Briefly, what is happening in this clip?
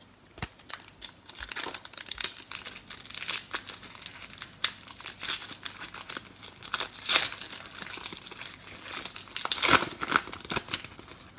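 Foil trading-card pack wrapper of a Chronicles Draft Picks football pack crinkling and tearing as it is opened by hand and the cards are pulled out.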